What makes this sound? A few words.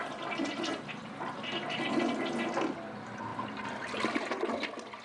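toilet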